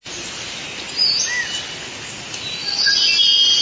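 Bird chirps and whistles over a steady hiss, like a forest ambience. It starts abruptly, and the calls grow busier and louder about three seconds in.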